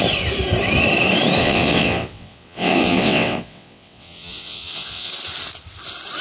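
Radio-controlled crawler truck driving over dry leaves and pine needles: its electric motor whines, rising and falling in pitch with the throttle, while the tyres crunch and scrape through the litter. It goes in three spells with short pauses between, the last one the longest.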